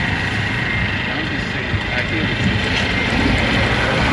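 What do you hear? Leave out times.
Steady road traffic noise.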